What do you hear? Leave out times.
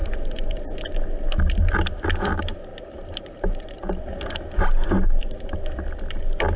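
Underwater noise heard through a camera housing mounted on a speargun: low rumbling water rush and bumps as the diver swims, with scattered clicks and knocks.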